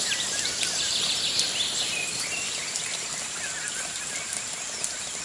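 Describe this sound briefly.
Birds chirping in short calls over a steady outdoor hiss, the whole fading out gradually.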